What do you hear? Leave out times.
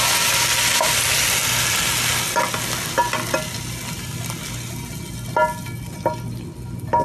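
Chicken, mushrooms and basil sizzling in a nonstick wok as a wooden spatula stirs, with sharp knocks of the spatula against the pan, some ringing briefly.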